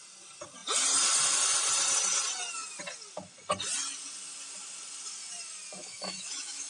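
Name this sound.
electric screwdriver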